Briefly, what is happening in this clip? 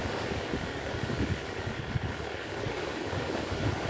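Strong sea wind buffeting the microphone in irregular gusts, over waves on rough water.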